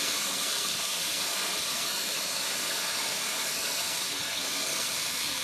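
Blue-light hand dryer built in above a stainless steel basin, blowing a steady loud rush of air over a wet hand.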